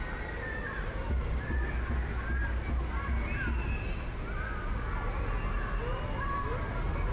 Poplar, London, UK - Summer storm, urban scape
Recording captured in the Summer of 2016. Thunderstorm, rain, a nearby children's playground and and overground rail line.